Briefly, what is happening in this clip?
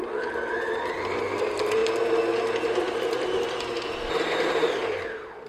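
Electric stand mixer with a paddle attachment beating softened butter in a steel bowl: the motor whine rises as it comes up to speed, runs steadily.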